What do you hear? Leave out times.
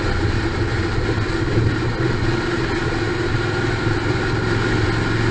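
Motorcycle engines running steadily at cruising speed on the road.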